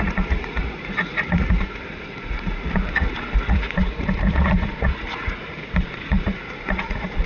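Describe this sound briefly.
Underwater camera housing picking up irregular muffled low thumps and knocks as water moves it.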